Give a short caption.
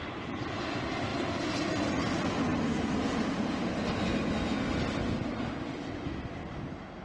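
Boeing 777-200ER on final approach, its twin turbofan engines growing steadily louder: a roar with several high whining tones that bend in pitch.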